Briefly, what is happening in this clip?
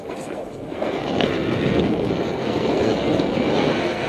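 Wind rushing over a body-worn camera's microphone and a snowboard sliding through powder snow on a run.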